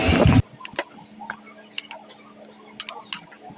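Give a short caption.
A few faint, irregularly spaced clicks of a steel spoon against a steel bowl as potato curry is spooned out.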